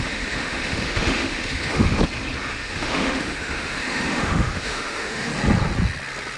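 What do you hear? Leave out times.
Mountain bike riding down a rocky dirt singletrack: tyres rumbling over dirt and stones and the bike rattling, with wind rushing on the microphone.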